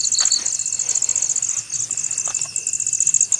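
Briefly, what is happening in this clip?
Steady high-pitched chorus of forest insects such as crickets.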